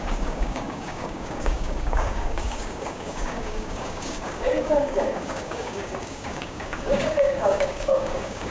Travelling on London Underground train from Pimlico to Vauxhall Station